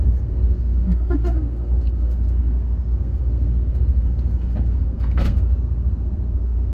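Steady low rumble inside a passenger rail coach as the train backs slowly through the yard, with a few light clicks and one sharp knock about five and a half seconds in.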